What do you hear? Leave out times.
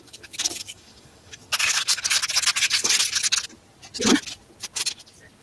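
Small clear plastic zip baggie crinkling and rustling in bursts as it is handled and opened.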